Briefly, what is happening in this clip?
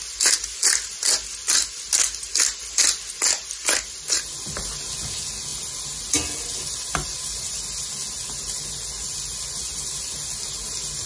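Kitchen utensils at work.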